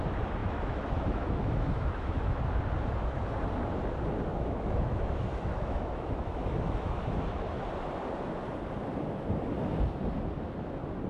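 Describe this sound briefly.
Sea waves washing and splashing against the concrete tetrapods of a breakwater, with wind rumbling on the microphone.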